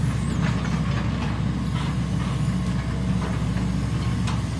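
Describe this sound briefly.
Diesel engines of working hydraulic excavators running steadily, with a yellow long-reach excavator nearest.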